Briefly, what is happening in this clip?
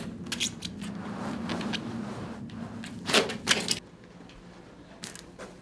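Rustling and crackling of a large sheet of projection-screen material and foam packing being handled, with many sharp clicks and taps.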